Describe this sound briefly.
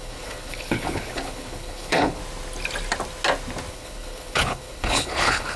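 Lith developer sloshing in a developing tray as the tray is agitated, with scattered small splashes and clicks.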